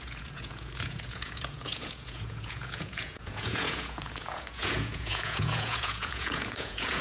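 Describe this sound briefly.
Hands squeezing and kneading a large mass of soft, sticky slime mixed with small beads: irregular sticky clicks and squelches.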